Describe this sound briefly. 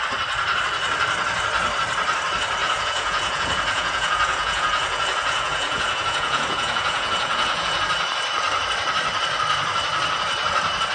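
Steam locomotive running sounds from a Zimo MS450R sound decoder, played through a 28 mm speaker in a Hornby OO-gauge LNER A3 Pacific model as it runs on the layout.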